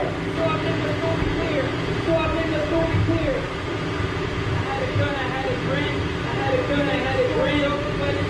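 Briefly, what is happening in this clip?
A man's voice vocalising throughout without clear words, its pitch wavering, over a steady hum.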